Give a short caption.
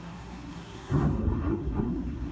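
Liebherr 936 excavator's diesel engine running steadily under load.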